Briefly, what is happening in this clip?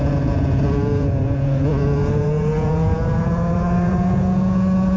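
KTM EXC 125's single-cylinder two-stroke engine, fitted with an HGS exhaust, running under throttle from the rider's seat. Its pitch swings up and down with the throttle, with several sudden steps in pitch.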